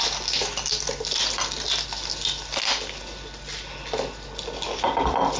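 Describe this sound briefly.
Hard-boiled eggshells cracking and crackling as they are peeled by hand, with irregular sharp clicks and knocks of eggs against ceramic plates.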